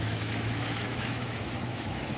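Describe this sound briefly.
Steady rush of rain falling.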